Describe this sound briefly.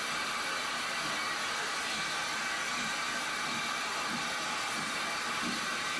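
Steam locomotive hissing loudly and steadily from escaping steam.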